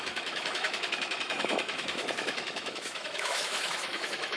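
Small boat's outboard motor idling steadily, a rapid, even mechanical pulse.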